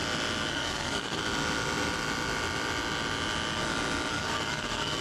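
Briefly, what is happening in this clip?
Andis Super 2-speed electric dog clipper fitted with a #15 blade, running steadily as it shaves the hair off a poodle's feet.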